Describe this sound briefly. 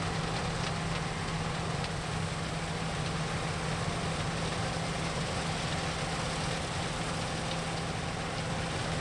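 Claas Lexion combine harvester working through the crop: engine and machinery running at a steady, unchanging pitch.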